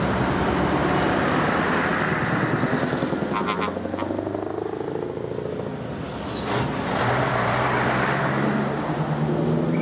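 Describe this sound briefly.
Classic Scania trucks driving past one after another, their diesel engines swelling and fading as each one goes by. Two brief air hisses cut through.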